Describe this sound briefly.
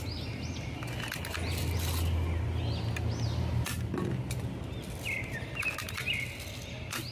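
Toy light machine gun shooting at plastic bowling-pin targets.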